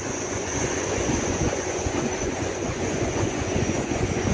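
Gusty wind buffeting the microphone, an uneven low rumble over a steady high-pitched hiss.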